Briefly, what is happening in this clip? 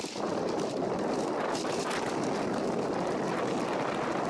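Sandstorm wind buffeting the microphone: a loud, steady rush of noise that dips briefly a few times.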